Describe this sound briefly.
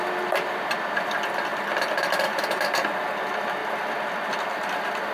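Screwdriver driving small screws back into the sheet-metal casing of a CCTV DVR.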